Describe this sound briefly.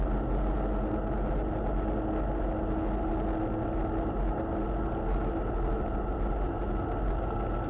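Steady engine and road noise heard on board a WW2-era military vehicle driving at an even speed on a wet road.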